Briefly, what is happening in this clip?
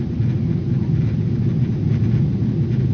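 Steady low rumble of an airliner's jet engines and airflow, heard inside the passenger cabin during the climb after takeoff.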